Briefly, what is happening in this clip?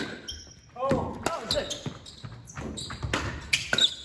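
Pickleball rally on a hardwood gym floor.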